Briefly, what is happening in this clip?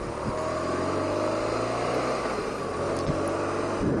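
BMW R1200RT boxer-twin motorcycle engine pulling away from low speed.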